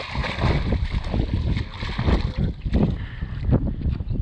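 Wind buffeting the microphone in uneven gusts, a rough low rumble, with water moving against a small fishing boat.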